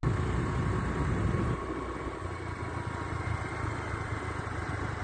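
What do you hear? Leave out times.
Motorised two-wheeler engine running while riding, with wind noise on the microphone.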